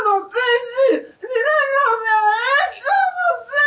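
A high-pitched voice wailing and whimpering in a string of drawn-out, wavering cries, each about a second long, with one long cry rising at its end near the middle.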